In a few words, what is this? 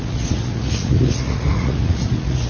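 paintbrush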